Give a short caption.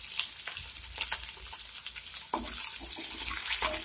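Sliced onions frying in hot oil in a kadai: a steady sizzle with scattered crackles and pops from the mustard seeds and dals of the tempering.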